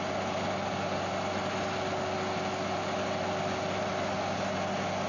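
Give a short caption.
The logger/baler's 175-hp Cummins 5.9 inline-six diesel power unit running steadily at constant speed, driving the hydraulics as the loader boom and grapple move.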